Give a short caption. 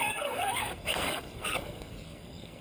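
Axial Wraith RC rock crawler driven in short throttle bursts, its electric drivetrain whirring and its tyres scrabbling and scraping on rock.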